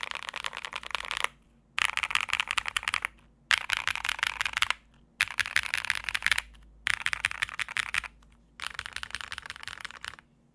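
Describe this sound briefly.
Typing on a foam-filled MM Studio Class80 R2 mechanical keyboard with Bolsa Laguna Blue switches and dye-sub PBT keycaps.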